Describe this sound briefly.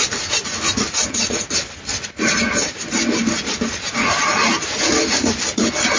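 Silvertip badger shaving brush swirling lather across the face, a continuous wet rubbing close to the microphone.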